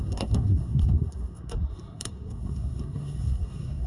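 Tribus 13 mm ratcheting line wrench being handled and set on a brake-line fitting of an ABS module: a few scattered light metal clicks over a low background rumble.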